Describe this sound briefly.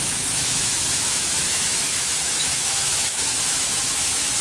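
Heavy rain, a steady even hiss of the downpour on the street and roofs, with water pouring off a roof edge onto the pavement.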